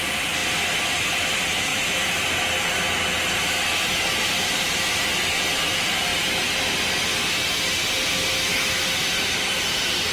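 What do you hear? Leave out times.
Sawmill saw running steadily as timber is fed through it: a continuous loud rasping noise with a steady whine over it.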